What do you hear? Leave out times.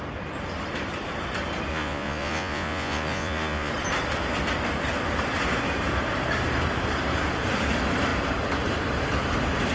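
Freight train of intermodal wagons, hauled by electric locomotives, rolling past; the rumble grows steadily louder.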